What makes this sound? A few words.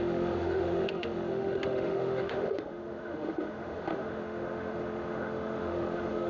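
motor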